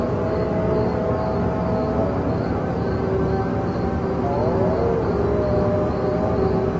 Maadi as Sarayat Al Gharbeyah, Maadi, Al-Qahira, Ägypten - early morning prayer on 2012 05 03 @ 03:34
i a way these morning prayers represent soundmarks that are to be listened to at regular daily times all over the city. especially early in the morning there it is a good moment to choose to listen to the sound of the city, where the cultural and achitectural soundscape lighten up audibly the surrounding whereIn the soundlevel of traffic yet is pretty low...
this recording was made at 03:30 in the morning and the prayers started at 03:34 ( 2 X neumann KM184 + sounddevice 722 - AB)
Al Maadi, Cairo, Egypt, 3 May 2012